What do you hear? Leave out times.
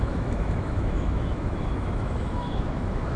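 Steady wind and road noise from a moving motorcycle.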